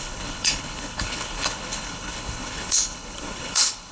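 Sharp clicks as a Eufy video doorbell is pressed onto its angled mounting wedge: a faint click about half a second in, then two loud snaps near the end as it seats under firm pressure.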